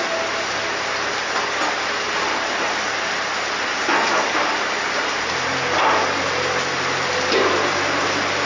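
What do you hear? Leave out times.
Steady rain on a barn roof, with occasional sharp knocks.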